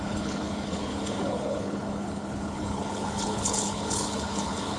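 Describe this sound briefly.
Wire-cut EDM machine running mid-cut.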